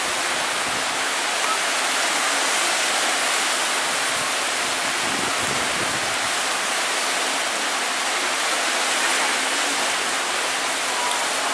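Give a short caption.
Steady rushing of wind and sea wash along a rocky shore, with a few low thumps of wind gusting on the microphone.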